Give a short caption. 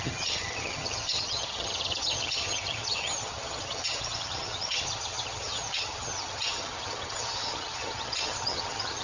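Great spotted woodpecker chick calling from its nest hole: short, sharp, high calls repeated over and over, begging to be fed.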